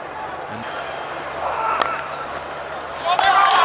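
A cricket bat striking the ball: one sharp crack about two seconds in, over a low stadium background. About a second later a crowd starts shouting and cheering as the shot runs to the boundary.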